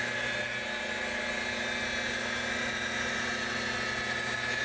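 Rotary buffer running steadily at a constant speed, spinning its pad with compound against fiberglass gel coat to cut out sanding marks and swirls.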